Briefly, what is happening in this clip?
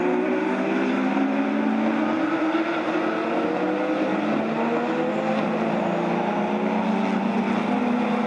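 A pack of GT race cars, Lamborghini and Porsche among them, running through corners, many engines overlapping, each note rising and falling as the drivers brake, downshift and accelerate.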